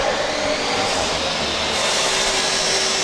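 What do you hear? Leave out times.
A few sharp metal clicks as a wrench and the change gears on a mini lathe's gear train are handled.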